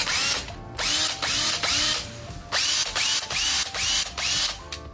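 Makita DHP458 18V cordless hammer drill motor running in about three bursts of the trigger, each spinning up with a rising whine and then holding speed. This is the test run after the armature, stator, carbon brushes and brush holders were replaced, and it runs well.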